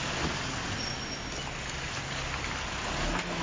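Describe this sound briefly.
Road traffic on a wet street: vehicles passing with tyres hissing on wet asphalt.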